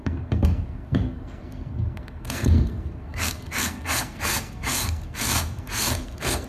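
Bosch cordless drill-driver driving a screw into a plastic wall fixing in a plasterboard wall, run in short bursts about two a second from about halfway in. A few light clicks and one sharp knock come first.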